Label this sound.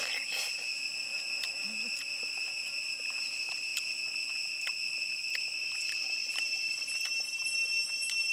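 insects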